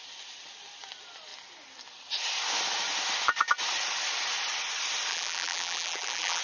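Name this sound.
frying food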